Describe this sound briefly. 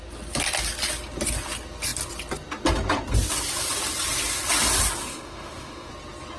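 Water running from a tap into a sink.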